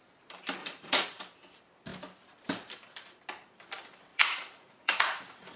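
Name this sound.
laptop parts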